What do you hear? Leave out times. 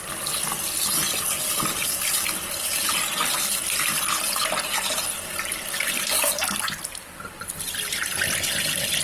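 Kitchen faucet running into a plastic tub of rice in a stainless-steel sink while hands swish and rub the grains in the water, rinsing the rice until the water runs clear.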